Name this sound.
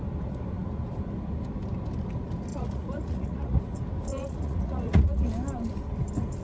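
car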